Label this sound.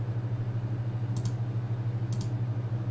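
computer mouse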